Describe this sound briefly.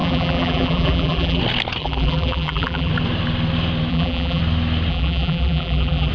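Petrol walk-behind lawn mower engine running steadily with its throttle held down, its note shifting slightly in pitch and loudness.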